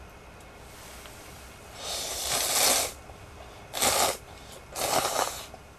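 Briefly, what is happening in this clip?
A person slurping hot food from a bowl.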